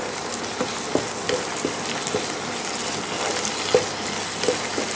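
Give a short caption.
Shallots, curry leaves and mutton sizzling in hot oil in a nonstick pan, stirred with a wooden spatula that clicks and scrapes against the pan at irregular moments.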